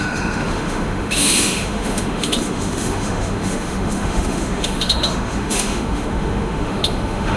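Young European goldfinches in cages giving short, high chirps and quick twittering notes. Two brief rustling bursts come through, one about one and a half seconds in and a shorter one about five and a half seconds in.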